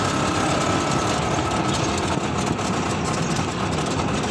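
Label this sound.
auto-rickshaw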